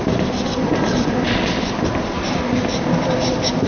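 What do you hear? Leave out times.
Felt-tip marker writing on flip-chart paper: faint, scratchy strokes in quick succession.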